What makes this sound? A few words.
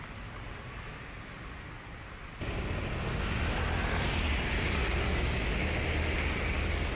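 ambient noise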